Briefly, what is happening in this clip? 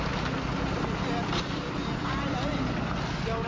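Motorised drum concrete mixer's engine running steadily.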